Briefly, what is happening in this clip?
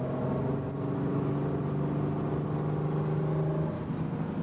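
Cabin noise in an Audi TT Mk2 (8J) at highway speed: a steady rush of wind and tyre noise.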